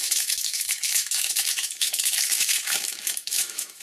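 Foil trading-card booster pack crinkling as it is torn open and the cards pulled out, a dense rapid crackle that fades near the end.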